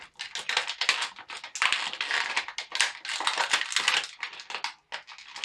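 Clear plastic toy packaging crinkling and crackling in the hands as an action figure is worked out of its bag, in a dense run of irregular crackles with a short pause about four and a half seconds in.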